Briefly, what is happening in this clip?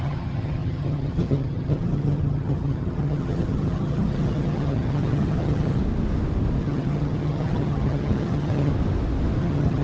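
Steady low rumble of wind and tyre noise from a car driving along at an even pace, with wind buffeting the microphone.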